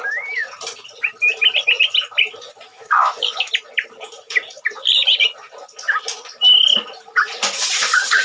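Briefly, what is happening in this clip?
A caged white-rumped shama, in moult, singing busily: a continuous run of short, varied whistled phrases and quick chattering notes.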